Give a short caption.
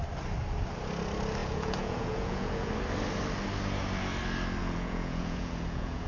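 Street traffic heard from a moving bicycle: nearby car engines running, one of them shifting in pitch as it passes, over a low rumble of wind on the microphone.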